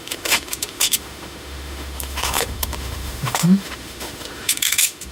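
Snap-off utility knife cutting through the tape and cardboard of a parcel, then the cardboard flaps being pulled open: a run of short, sharp scrapes and rips, heaviest about halfway through and near the end.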